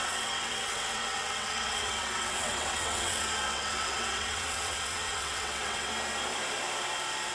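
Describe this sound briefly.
E-flite SR120 micro RC helicopter in flight: a steady high whine of its small electric motors over the buzz of the main and tail rotors.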